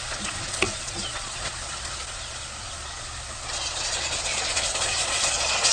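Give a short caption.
Sliced onions sizzling as they fry in oil in a metal pot, stirred and scraped with a wooden spatula, with scattered clicks of the spatula on the pot.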